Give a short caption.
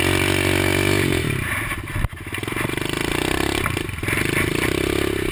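Kawasaki KLX110 pit bike's small air-cooled four-stroke single being ridden, the engine revving up and falling back again and again with the throttle.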